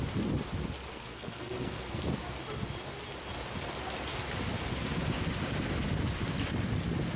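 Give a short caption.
Heavy rain pouring down onto pavement, standing water and parked cars as a loud, steady hiss.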